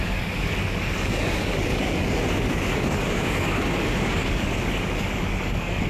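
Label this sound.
surf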